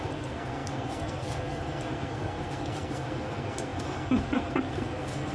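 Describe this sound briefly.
Goldendoodle puppies eating puppy mush from a stainless steel feeding dish: faint lapping and smacking over a steady low hum.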